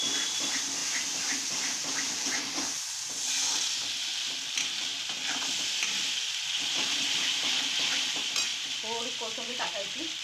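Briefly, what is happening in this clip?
Onion-coconut masala paste frying and sizzling in oil in a wok while a steel spatula stirs it in, scraping and knocking against the pan.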